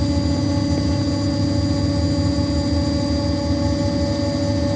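CNC milling machine spindle running at speed, turning a white plastic spool against a fixed cutting tool so the mill works as a lathe, with the tool peeling off plastic swarf. A steady hum with one strong tone over a low rumble.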